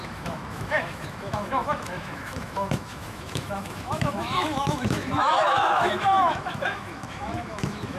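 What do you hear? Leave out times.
Footballers calling out to each other on a training pitch, with the sharp thud of a ball being kicked now and then.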